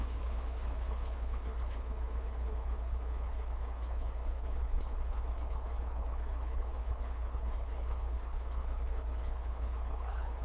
Vilnius train station platform sounds; recorded with ZOOM H5.